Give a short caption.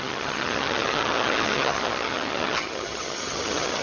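Steady airy hiss of workshop background noise, with several sharp clicks and knocks from a manual round-bottle sticker labeling machine as plastic spray bottles are rolled through it and set down on its steel table.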